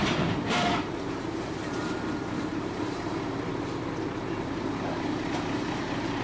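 Heavy truck diesel engine idling steadily, with two short loud noisy bursts about a second apart near the start.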